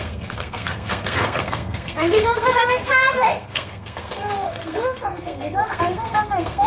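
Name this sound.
child voice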